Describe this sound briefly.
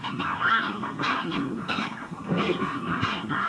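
A flock of greylag geese honking, many faint overlapping calls in a steady chorus.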